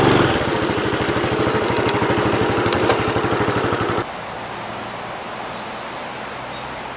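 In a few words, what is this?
stream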